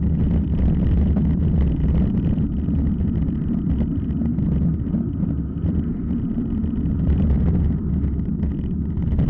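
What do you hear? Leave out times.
Continuous low rumble of wind on the microphone and tyres running over a dirt and gravel track from a camera mounted on a mountain bike, with frequent small rattles and knocks as the bike rides over stones.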